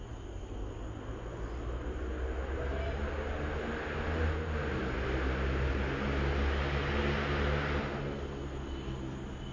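Loud, low engine rumble with a steady hum, swelling over several seconds and falling away about seven and a half seconds in.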